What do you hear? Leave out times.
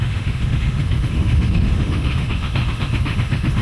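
Chinese QJ-class 2-10-2 steam locomotive working a long freight train at a distance.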